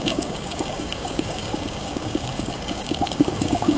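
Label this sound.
scuba bubbles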